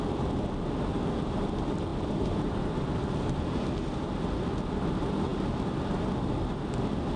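Steady low rumble of tyre and road noise inside a car cruising at expressway speed.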